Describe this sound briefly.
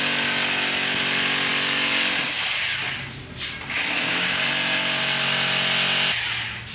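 Corded electric drill boring into a wall: a steady motor whine under the grinding of the bit.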